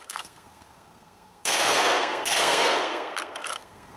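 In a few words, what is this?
pistol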